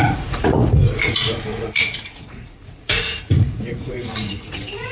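Spoons clinking and knocking against a pot and dishes, a handful of sharp clinks and clatters as food is ladled out and eaten at a table.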